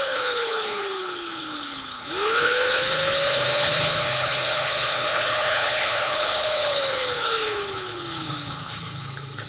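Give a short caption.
Hitachi G10ML 100-volt angle grinder running free with no disc fitted.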